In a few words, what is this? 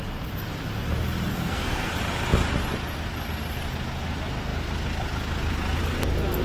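vehicle engine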